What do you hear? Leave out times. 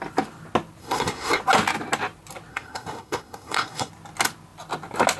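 Stiff clear plastic blister packaging crackling and snapping as a box-cutter blade slices through it and hands flex it apart: irregular sharp clicks.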